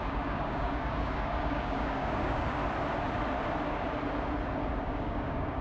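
Strong wind blowing across the microphone on the open deck of a ship under way: a loud, steady rush with a low rumble beneath it.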